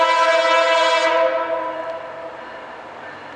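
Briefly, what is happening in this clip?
Horn of a Norfolk Southern PR43C locomotive sounding a multi-note chord in the grade-crossing pattern: long, long, short, long, a horn that sounds like a Nathan K3LA. After the last blast the locomotives pass close by with loud engine and wheel noise and rail clatter.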